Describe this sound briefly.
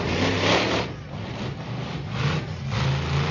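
Large truck engine running loud.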